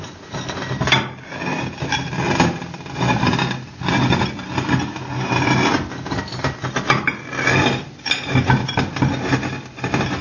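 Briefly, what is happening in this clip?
Irregular clinks and scraping as a stone is rocked in a red bowl, tilting the bowl from side to side so that its rim rolls and grinds across sand.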